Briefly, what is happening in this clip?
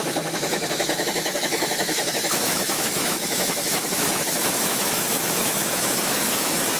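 Narrow-gauge train on the move, a loud, steady running noise with hissing steam.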